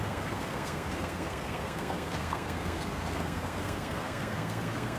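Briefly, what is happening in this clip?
Steady rain, with occasional individual drops ticking sharply above the even hiss.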